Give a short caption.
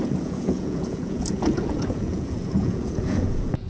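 Wind rumbling on the microphone over water washing against a boat's hull, with scattered knocks and clicks.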